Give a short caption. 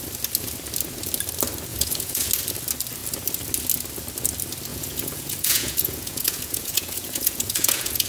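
Fireplace fire crackling, with irregular sharp pops over a low, steady rumble of flames.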